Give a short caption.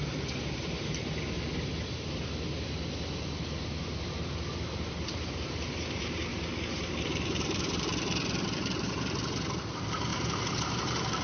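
Passenger train with a diesel-electric locomotive in the consist rolling by. There is a steady low engine drone and wheels running on the rails.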